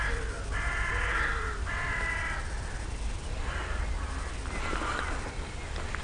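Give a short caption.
Crows cawing.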